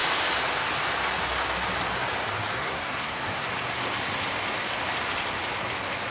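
OO gauge model trains, including a rebuilt Merchant Navy class steam locomotive, running on the track: a steady hiss of metal wheels rolling on rails with a low hum from the small electric motors.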